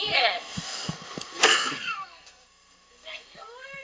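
Young children's wordless voices, with small knocks and rustling among the toys and gift boxes, and a sudden loud breathy burst a little under two seconds in; a rising child's call comes near the end.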